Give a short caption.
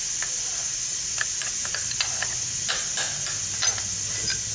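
Metal-on-metal taps of a hammer on a chisel, driving the worn axle bushing out of a Ford 6F35 transmission case.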